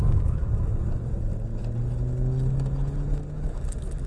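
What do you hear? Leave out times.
Ford Ka engine heard from inside the cabin, revving up and down as the car is driven hard through a slalom course.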